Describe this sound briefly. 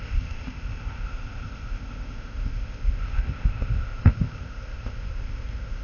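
2008 Kawasaki Ninja 250R's parallel-twin engine running at low road speed, with wind rumbling on the helmet microphone.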